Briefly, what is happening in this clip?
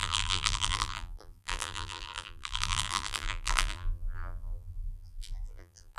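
Typing on a computer keyboard in quick runs of keystrokes.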